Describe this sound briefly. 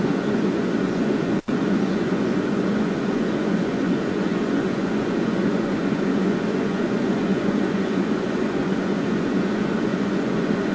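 Steady, unchanging rushing noise from the rocket's onboard camera in flight, strongest low in the range.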